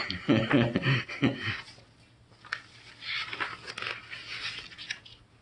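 A man's voice briefly at the start, then soft paper rustling with a few small clicks as the pages of a wall calendar are handled and turned.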